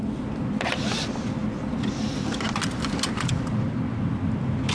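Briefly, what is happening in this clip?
Sounds inside a car: seatbelts pulled out and clicked into their buckles, keys jangling, and scattered clicks and rustles over a steady low engine hum.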